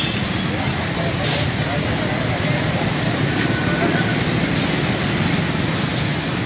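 Dense motorbike and car traffic passing close by: many small engines running together in a steady drone, with two short hisses, one about a second in and one near the end.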